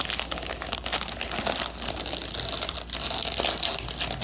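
Plastic wrapper of an ice cream bar crinkling as it is handled and pulled open, a dense run of small crackles.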